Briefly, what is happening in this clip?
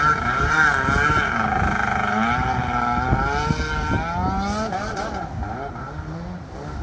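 Sea-Doo jet ski's two-stroke 720 engine revving hard as the ski whips tight donuts and turns, its pitch rising and falling over and over, with water spraying off the hull.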